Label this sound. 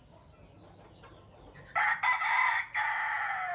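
chicken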